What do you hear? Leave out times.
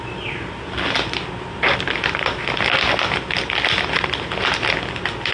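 Packaging pouches and bags crinkling and rustling in the hands as they are opened and handled, in quick irregular crackles.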